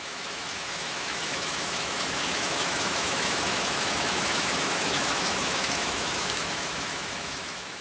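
Steady rain, swelling up over the first few seconds and fading away near the end.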